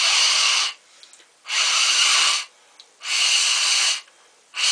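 Four hard blows of breath through a foil-covered hookah bowl, each a rushing hiss of air just under a second long with short pauses between. The blows purge stale smoke from a bowl whose tobacco has burnt and turned harsh.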